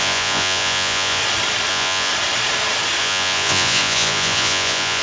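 Steady low hiss with one sharp knock about three and a half seconds in and a few lighter taps just after it, from painting materials being handled as the mat board is repositioned.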